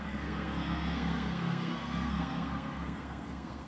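A motor vehicle passing: a low rumble that builds up and fades away, with a faint insect chirping near the end.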